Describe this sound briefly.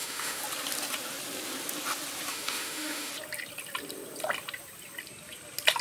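Water splashing and dripping as hands rinse and work a skinned snake in a shallow stream: irregular sharp splashes and drips over a faint steady trickle.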